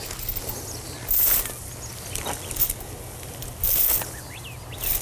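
Three short rustling swishes, about two seconds apart, as a homemade chain-weighted crimper board is stepped down onto tall cover crop, crushing and flattening the stalks.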